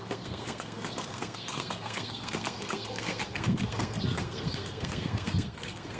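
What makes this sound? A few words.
horse hooves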